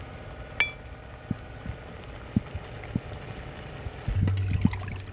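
A metal ladle clinks once with a short ring against the clay cooking pot about half a second in, followed by a few soft knocks, as ingredients are stirred into the simmering curry. A low steady hum comes in near the end.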